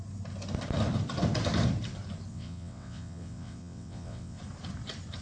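Footsteps crunching on a gravel drive, a few steps a second, after a louder stretch of rough noise about half a second in.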